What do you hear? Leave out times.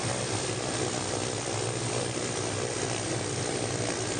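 Hughes 500 helicopter's Allison turboshaft engine and rotor running on the ground.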